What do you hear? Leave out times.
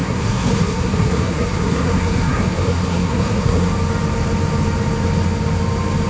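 Cabin noise inside an Airbus A350-900 taxiing after landing: a steady low rumble with a faint even hum.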